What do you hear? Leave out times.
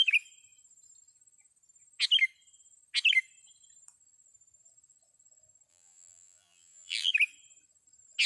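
Sooty-headed bulbul calling.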